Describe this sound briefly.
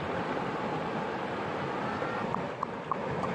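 Steady rush of a stream's running water.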